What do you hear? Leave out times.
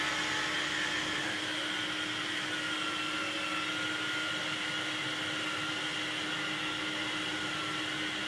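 Aerus (Electrolux) Guardian C135B cylinder vacuum cleaner running steadily with its power head on carpet: a constant hum under a high motor whine that wavers slightly in pitch.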